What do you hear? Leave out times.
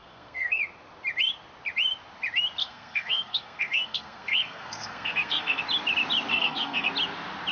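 Northern mockingbird singing, really loud: a run of varied chirping phrases, first as quick strings of repeated notes.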